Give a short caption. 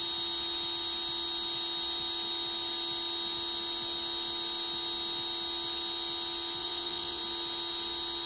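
Electric Ryobi pressure washer's motor and pump running with a steady high whine while the gun sprays water.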